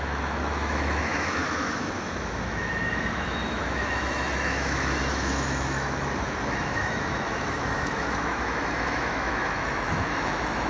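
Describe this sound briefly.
Vintage trams running on street tracks, mixed with road traffic noise.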